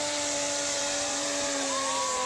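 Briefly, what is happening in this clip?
Naturally aspirated super stock pulling tractor's engine running flat out as it drags the weight-transfer sled down the track.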